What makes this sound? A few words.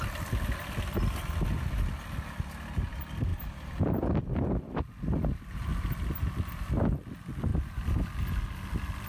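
tractor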